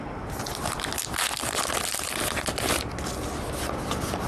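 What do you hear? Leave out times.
Baseball trading cards being flicked and slid through the hands, with scattered light clicks.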